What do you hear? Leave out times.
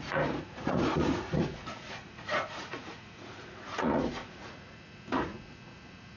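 A series of wooden knocks and clunks as boards are handled and set down at the saw.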